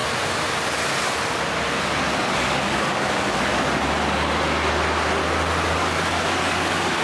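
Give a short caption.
Traffic driving through a flooded street: car and truck engines running and tyres swishing through standing water, heard as a steady wash of noise.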